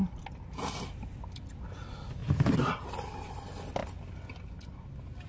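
People eating soup: slurping broth and chewing, with the loudest slurp about two and a half seconds in. A short hum that rises and falls in pitch comes just after the start.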